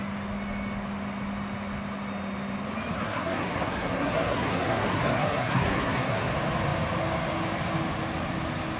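Case IH Magnum 380CVT tractor's diesel engine driving past; its steady drone rises in pitch about two and a half seconds in as the engine speeds up, and grows louder as the tractor comes close, then eases off near the end.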